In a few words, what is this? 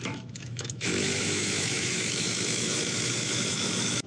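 cordless ratchet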